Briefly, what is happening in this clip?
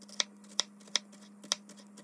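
Chef's knife slicing an onion on a wooden cutting board.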